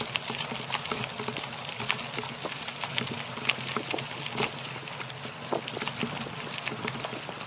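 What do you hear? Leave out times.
Bicycle tyres rolling over a gravel path: a continuous gritty noise with many small, irregular clicks from loose stones, over a steady low hum.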